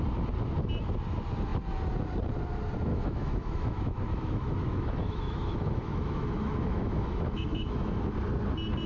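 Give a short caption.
Royal Enfield Himalayan's 411 cc single-cylinder engine running steadily at highway cruising speed, mixed with heavy wind noise on the action camera's microphone.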